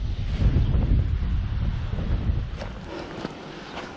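Wind buffeting the camera microphone: a low rumbling noise that eases off after about two and a half seconds.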